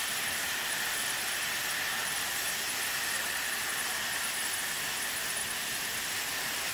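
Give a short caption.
LMS Royal Scot class steam locomotive 46115 Scots Guardsman standing with its safety valves blowing off: a loud, steady roar of hissing steam with no exhaust beats.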